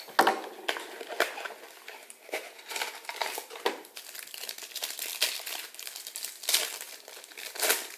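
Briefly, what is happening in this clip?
Crinkling and crackling of a 2012 Panini Absolute football card pack being opened and its cards handled: many irregular sharp crackles.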